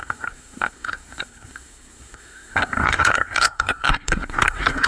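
Clunky knocks and scrapes of something banging against the action camera. Faint scattered clicks at first, then a loud, irregular run of sharp knocks from about three seconds in.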